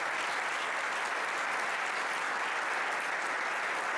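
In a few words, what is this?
audience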